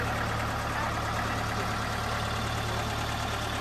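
Diesel engine of a vintage Porsche-Diesel tractor running steadily close by.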